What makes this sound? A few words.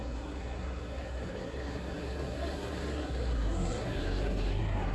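vehicle engine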